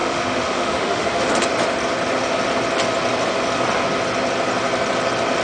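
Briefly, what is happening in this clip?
Aquarium pump and filtration equipment running with a steady hum of several held tones.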